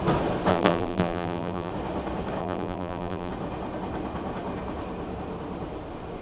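Nagoya Municipal Subway N3000-series train running, heard from inside the passenger car: a steady rolling rumble of wheels on rail with a few sharp clacks about half a second in, then slowly growing quieter.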